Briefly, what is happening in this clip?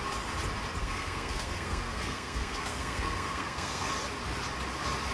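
440 cubic inch Ford Windsor small-block V8 with eight individual throttle bodies idling on an engine dyno at about 1,000 rpm, a steady deep rumble. A faint steady high whine sits above it.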